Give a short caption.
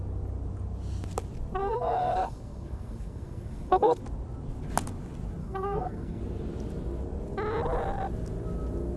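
Young chickens calling.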